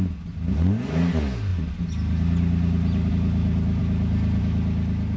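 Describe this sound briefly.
Holden VN Commodore engine running through a new 2.5-inch catback exhaust.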